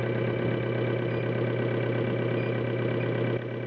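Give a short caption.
Common rail injector test bench running a test: its drive motor and high-pressure pump give a steady hum with several steady tones while the injector is fired under rail pressure.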